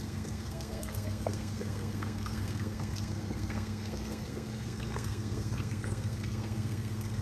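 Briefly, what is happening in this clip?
Cornflake-breaded chicken pieces frying in a pan of oil: a steady sizzle with scattered small crackles, over a low steady hum.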